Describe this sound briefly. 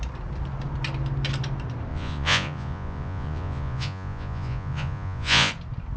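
Cordless impact wrench hammering bolts in short bursts, about ten of them.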